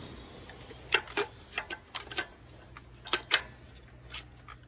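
Sharp, irregular plastic clicks and taps as a new ignition coil is pressed into its spark-plug well and handled on the engine's valve cover, starting about a second in.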